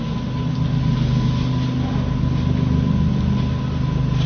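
A steady low machine hum with a thin, faint high whine over it, holding even throughout.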